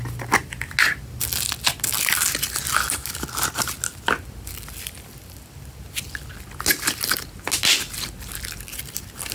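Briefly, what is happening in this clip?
Glossy slime handled in bare hands, pulled from its plastic jar and squeezed: irregular sticky crackling and tearing sounds, with scattered sharp pops.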